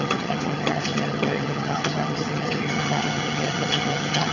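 Eating at a table: a fork clicking and scraping on a plate with soft chewing, a scatter of small, irregular clicks. About halfway through, a steady high electrical whine sets in.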